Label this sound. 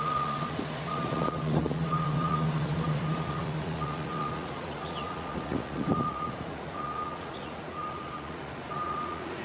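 backup alarm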